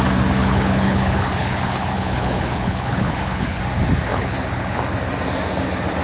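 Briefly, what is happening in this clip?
A 2000 Ford F-350's 5.4-litre V8 idling steadily on a cold engine just after a cold start in about 10°F weather.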